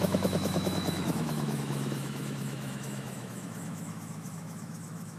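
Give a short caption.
Autogyro's engine and rotor running.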